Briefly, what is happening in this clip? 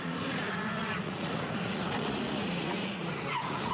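Rally car engine at full throttle, climbing in pitch through gear after gear with a drop at each upshift, and occasional sharp cracks.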